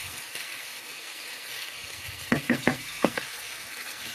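Sliced onion and turkey sausage sizzling steadily in a frying pan, with a quick run of four or five knocks about two and a half seconds in.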